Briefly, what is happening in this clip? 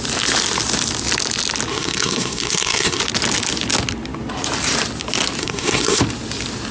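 Clear plastic wrap crinkling and crackling as it is handled and pulled off a rolled diamond-painting canvas: an irregular run of crackles with a few sharper, louder snaps.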